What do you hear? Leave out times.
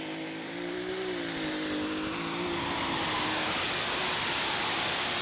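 Unlimited super stock pulling tractor engine running hard.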